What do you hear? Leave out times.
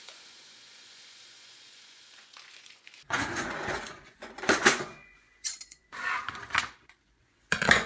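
Kitchen clatter of pans and utensils in quick cuts.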